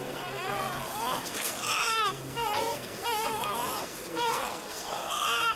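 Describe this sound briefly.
Newborn baby boy crying just after birth: a string of short, wavering cries, one after another.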